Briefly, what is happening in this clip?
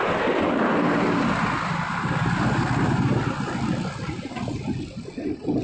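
A truck passing in the opposite lane.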